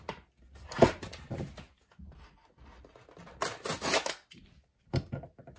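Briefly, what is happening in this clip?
A utility knife cutting open a cardboard mailer envelope, with the card being handled.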